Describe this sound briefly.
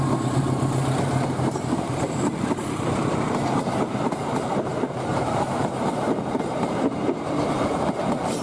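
A two-tone warning alarm chimes in alternating high and low notes, a level-crossing alarm.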